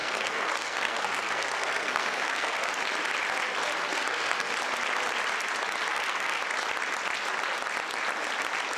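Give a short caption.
An audience applauding steadily, with a dense, sustained clapping that neither builds nor fades.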